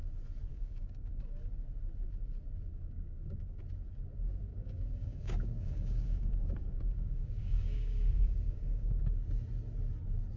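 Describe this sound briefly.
Car driving slowly along a city street: a steady low rumble of engine and road noise, with a couple of brief knocks.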